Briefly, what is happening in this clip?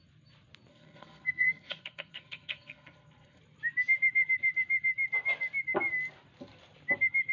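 A bird's trill.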